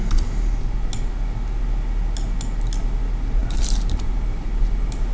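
Computer mouse clicks, sharp and scattered, about ten in all and some in quick pairs, with two short rustling scrapes.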